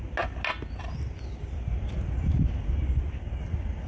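Two sharp hammer blows, about a quarter second apart, on a steel stamping punch held against a cast lead ingot, driving a character into the soft metal.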